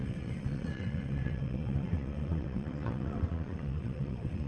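Car of a Victorian cable-hauled tramway running along its rails, heard on board the open car: a steady low rumble with faint thin high tones over it and a short click nearly three seconds in.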